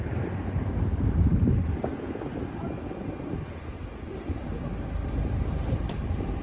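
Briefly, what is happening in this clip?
City street ambience.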